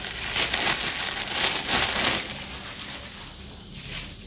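Clear plastic polybag crinkling and rustling as a child's outfit on a hanger is pulled out of it. The rustling comes in a run of bursts over the first two seconds or so, then dies down.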